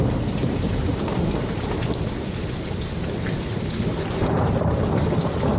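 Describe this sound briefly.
Thunderstorm.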